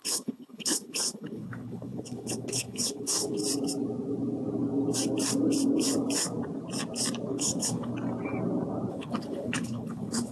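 Wooden pencil sketching on sketchbook paper: short scratchy strokes in quick runs, with brief pauses between them. A faint steady low hum sits behind from about two seconds in.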